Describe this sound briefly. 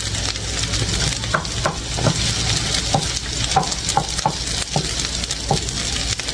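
Egg, ground meat, ham and mixed vegetables sizzling in a frying pan.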